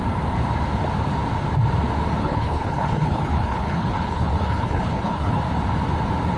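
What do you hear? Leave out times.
Steady low rumble and hiss of outdoor background noise.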